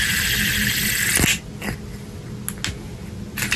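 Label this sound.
fidget spinner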